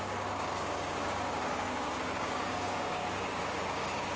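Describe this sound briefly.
Unimog truck engine running steadily under load on a steep off-road slope.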